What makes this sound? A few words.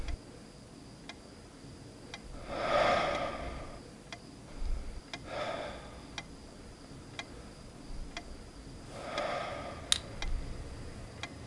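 rocking chair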